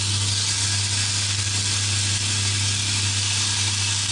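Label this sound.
sizzling meat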